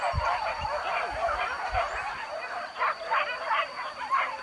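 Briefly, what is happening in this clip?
A pack of boar-hunting dogs barking and yelping together in a dense, continuous chorus, the baying of a pack working on a wild boar.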